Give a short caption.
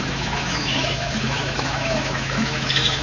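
Water running steadily, with a low steady hum beneath it.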